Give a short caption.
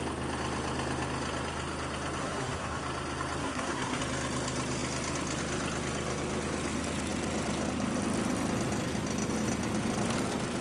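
The 26 hp diesel engine of a Ford garden tractor idling steadily.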